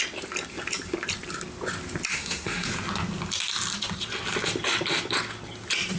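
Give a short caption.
Snow crab legs being cracked and picked apart by hand, close to the microphone: a run of irregular sharp clicks and crackles of breaking shell as the meat is worked out.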